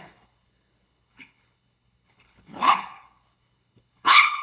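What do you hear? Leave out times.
Small dogs barking in play: a handful of short, separate barks.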